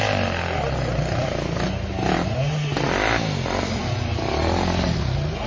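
Dirt bike engine revving up and down again and again.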